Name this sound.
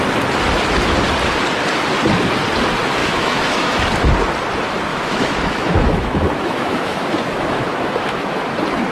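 river water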